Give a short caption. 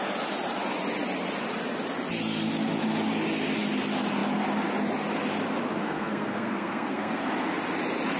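Road traffic passing on a wet road.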